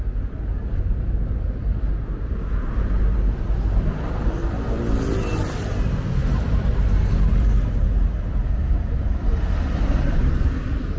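A motor vehicle drives past, loudest about halfway through, its engine note falling in pitch as it goes by, over a steady low rumble.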